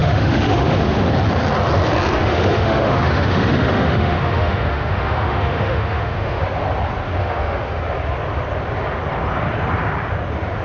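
The twin J79 turbojets of an RF-4E Phantom II roaring in afterburner on a heavily loaded takeoff. The roar is loudest at the start and fades gradually as the jet climbs away.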